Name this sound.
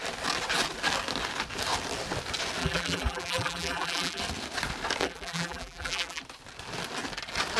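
balloon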